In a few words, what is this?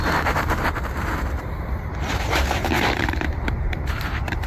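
footsteps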